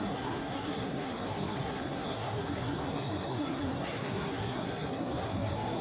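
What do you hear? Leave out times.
Spindle hydraulic rotary veneer peeling lathe running, turning a pine log against its knife to peel thick veneer.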